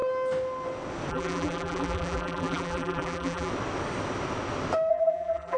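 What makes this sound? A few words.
subway train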